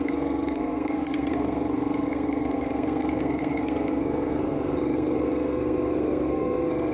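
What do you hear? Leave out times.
A steady mechanical hum holds one constant pitch throughout.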